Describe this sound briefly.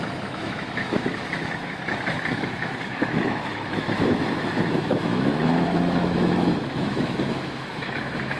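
Engines running steadily.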